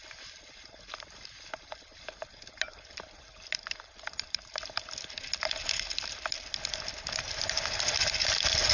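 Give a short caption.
Crackling and sharp irregular taps of spray and wind chop striking a sailing kayak and the waterproof housing of its action camera, over a steady muffled hiss.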